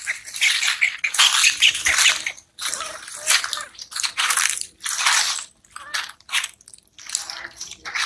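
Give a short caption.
Dry leaf litter rustling and crunching in irregular bursts as it is stepped on and disturbed.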